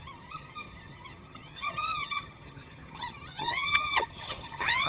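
African wild dogs giving high-pitched squealing, twittering calls, a run of short arched calls that grow louder and longer toward the end.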